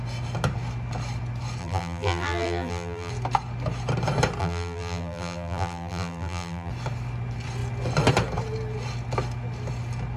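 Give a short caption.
Dry pumpkin seeds rattling and rustling in a metal frying pan as a wooden spoon stirs them, with the spoon now and then scraping louder across the pan. A steady low hum runs underneath.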